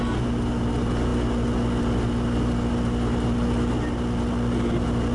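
Steady cabin noise inside a moving 1990 Toyota 4Runner: engine and tyres on a snow-covered road, with the heater blower running on high, which makes it loud.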